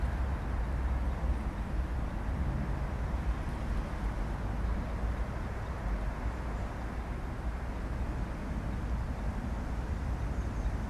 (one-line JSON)
{"title": "Ulica Moše Pijade, Maribor, Slovenia - corners for one minute", "date": "2012-08-08 15:18:00", "description": "one minute for this corner - ulica moše pijade, yard", "latitude": "46.55", "longitude": "15.64", "altitude": "281", "timezone": "Europe/Ljubljana"}